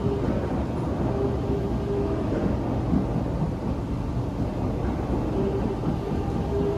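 SMRT Kawasaki–Nippon Sharyo C751B metro train running along the line, heard from inside the car: a steady low rumble of wheels on rail, with a faint hum that comes and goes.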